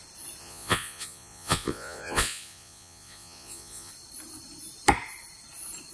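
Several sharp knocks at uneven intervals, with a pause of over two seconds before the last one, over the steady high-pitched chirping of forest insects.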